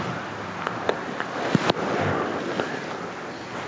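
Rustling clothing and shuffling of a congregation of worshippers rising together from prostration to sit on a carpeted floor, with scattered small clicks and knocks.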